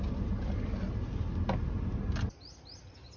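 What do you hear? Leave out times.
Steady low rumble of a Suzuki car's engine and cabin heard from inside the car, with a couple of sharp clicks.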